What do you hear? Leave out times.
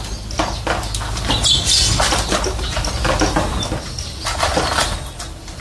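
Sparrows fluttering their wings as they land on and take off from hanging bottle feeders, a run of quick flaps.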